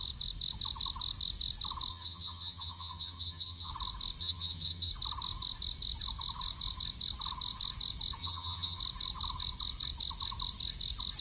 Xizhi District, New Taipei City - Natural environmental sounds
Birds, Insects, The frogs, Binaural recordings